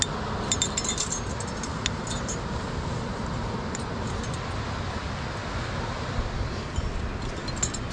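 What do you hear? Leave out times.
Metal climbing gear, carabiners and quickdraws, jingling and clinking on a harness in short clusters several times, over a steady low rush of noise.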